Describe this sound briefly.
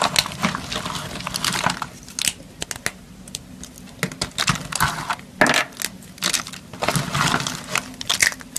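Curled soap shavings and cut soap pieces crunched and crumbled between the fingertips: a run of sharp crackling crunches in irregular clusters with short pauses between them.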